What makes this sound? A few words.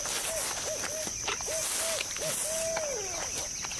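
forest ambience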